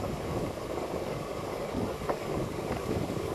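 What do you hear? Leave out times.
Vibratory sieve running with a steady hum and vibration as it sifts breadcrumbs.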